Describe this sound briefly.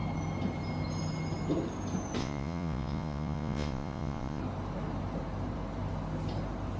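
Inside a Singapore MRT subway train as it pulls into an underground station and stops: a steady low hum and rumble of the train.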